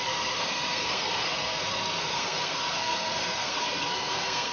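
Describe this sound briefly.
Band sawmill's blade ripping lengthwise through a teak plank: a steady, unbroken sawing noise of blade and motor, with a thin steady high tone running through it.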